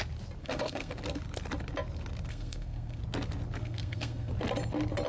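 Irregular light clicks and crackles over a low steady hum.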